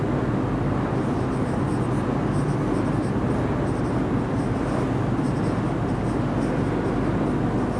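Marker pen writing on a whiteboard, a run of faint short strokes and scratches, over a steady low room hum.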